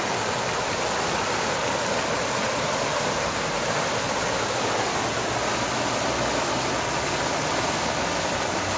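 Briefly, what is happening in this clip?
Water fountain splashing steadily into its stone basin.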